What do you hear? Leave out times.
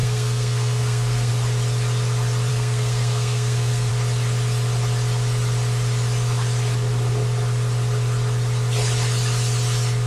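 Steady low electrical hum over a faint hiss, with a few fainter steady higher tones.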